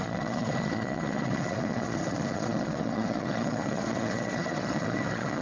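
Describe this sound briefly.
Mil Mi-8 helicopter taxiing: its twin turboshaft engines whine steadily and the main rotor beats with a low, even throb.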